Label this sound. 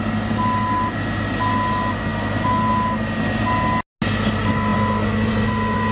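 excavator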